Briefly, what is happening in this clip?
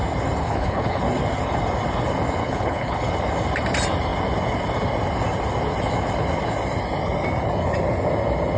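Gas burner firing a homemade bucket melting furnace: a steady rushing flame noise.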